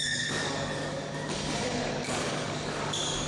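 Badminton rally on an indoor court: court shoes squeaking in short high-pitched chirps on the court mat as players move, mixed with sharp racket hits and footfalls, a handful of each over a few seconds.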